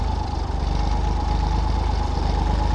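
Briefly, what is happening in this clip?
Engine of a blue vintage tractor running steadily as it drives over a grass silage heap to pack it down.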